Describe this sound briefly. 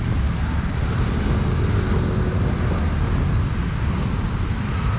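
Motorcycle riding in city traffic: steady engine and road noise with heavy wind rumble on the bike-mounted microphone.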